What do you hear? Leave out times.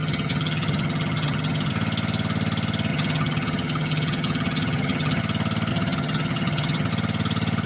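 Engine of a motorized outrigger pumpboat running steadily while under way: a loud, even drone that holds the same pitch throughout.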